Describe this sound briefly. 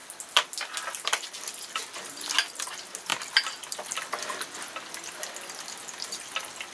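Dripping water and small clinks and splashes as aluminium moka pot parts are handled in a wet plastic tub.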